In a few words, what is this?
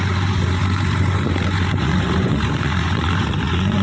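tractor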